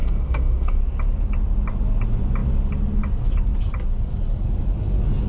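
Road and engine rumble inside a moving vehicle's cabin, with the turn indicator ticking about three times a second until about four seconds in.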